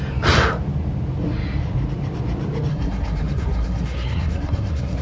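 A small metal hand file rasping lightly on a thin plastic action-figure joint part, over a steady low hum. A brief noisy burst comes about half a second in.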